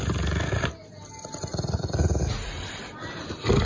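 Rottweiler growling low and quietly, a pulsing rumble in two stretches, still grumbling after being told to stop. A short, louder sound comes near the end.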